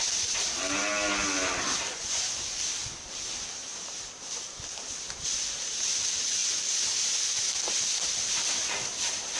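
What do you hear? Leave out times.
Calves mooing.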